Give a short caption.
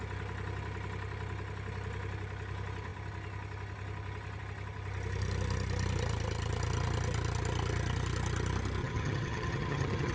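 Powertrac 439 Plus tractor's three-cylinder diesel engine running steadily under load as it drives a rotavator through the soil.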